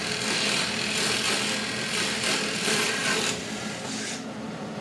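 Drill press boring into plywood with a Forstner bit: the motor hums steadily under the scraping noise of the bit cutting, and the cutting noise drops away about four seconds in.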